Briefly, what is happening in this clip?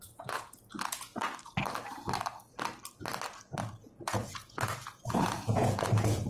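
Dry raw rice grains being chewed, a fast, dense run of hard crunches.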